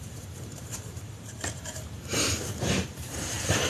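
Deco mesh and ribbon rustling and crinkling as a wreath is handled, faint at first, with a few louder rustles in the second half.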